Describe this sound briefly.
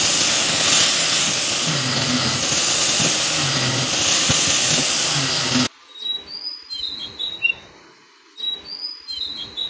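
Power tools working wood in quick succession: a miter saw running and cutting through a wooden block.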